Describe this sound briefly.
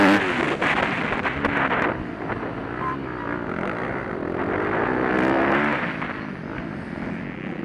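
Motocross dirt bike engine heard close up from on board, revving hard and easing off as it races round the track. Its pitch climbs in several surges of throttle and drops back between them.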